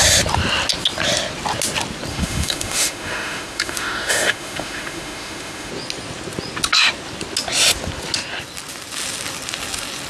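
A stone pestle scraping and knocking in a stone mortar, then the mouth sounds of someone eating. The sharpest and loudest is a smack a little past the middle.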